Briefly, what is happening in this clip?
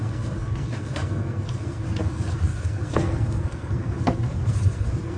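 Boat engine idling steadily, with a few sharp knocks and clicks from handling aboard.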